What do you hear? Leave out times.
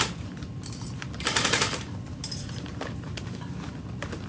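Industrial sewing machine stitching in several short bursts of rapid needle strikes, with a low steady hum between them.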